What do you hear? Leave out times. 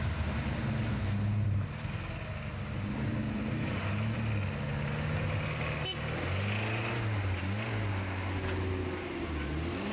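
Off-road 4x4 truck engine revving up and down.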